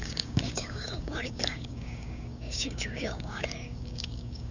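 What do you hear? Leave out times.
Plastic wrapping crinkling and small plastic pieces clicking as a Mini Brands toy is unpacked by hand.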